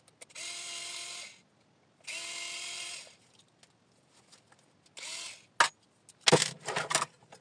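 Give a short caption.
Metal parts of a three-phase electricity meter being taken apart by hand: the aluminium housing, coil frames and small parts click, knock and rattle against each other and against a screwdriver and pliers in quick irregular knocks.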